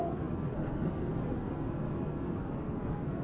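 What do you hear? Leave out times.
Steady road and wind noise of a police cruiser driving at well over 100 mph.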